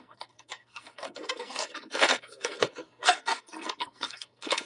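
Latex twisting balloons rubbing and squeaking against each other as a black 160 balloon is worked around a yellow balloon body, in short irregular bursts.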